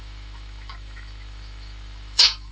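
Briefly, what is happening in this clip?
Cardboard and plastic packaging being handled and pulled from a box: a few sharp snaps and clicks.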